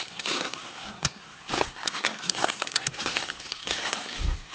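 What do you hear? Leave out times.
Footsteps pushing through dry brush on a woodland trail: dead leaves and twigs crunching and crackling and branches brushing past in irregular snaps and swishes.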